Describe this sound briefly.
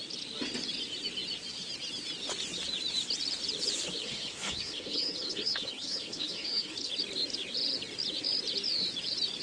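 Wild songbirds singing outdoors: a dense, unbroken run of short high chirps and twitters, with a few faint knocks.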